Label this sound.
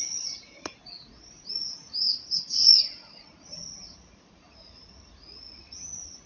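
bird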